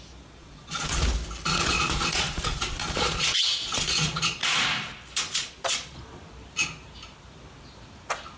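A small parrot and another bird scuffling on a steel perch stand: a rush of wing flaps and claws scrabbling and clattering on the metal perch and tray, starting about half a second in and lasting about four seconds, then a few sharp single taps.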